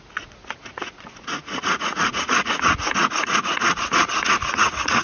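Folding hand saw cutting through a wooden branch: a few scattered strokes, then quick, regular back-and-forth strokes, several a second, from about one and a half seconds in until just before the end.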